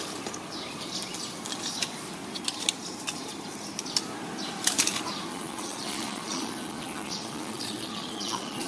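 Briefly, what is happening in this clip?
Outdoor background with a steady low hum and many short, high chirps that fall in pitch, scattered through, along with a few soft clicks.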